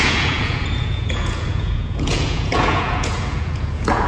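Ice skate blades scraping across the ice rink in hissing strokes. The first and loudest comes right at the start and fades over about a second, with more strokes about two and four seconds in. A few short sharp clacks fall between them, over a steady low rink hum.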